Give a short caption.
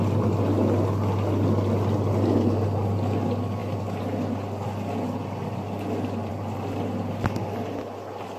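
Midea ST 3.20N countertop dishwasher running its wash cycle: a steady low hum from the pump motor under water spraying inside against the door, swishing in a regular swell and fade.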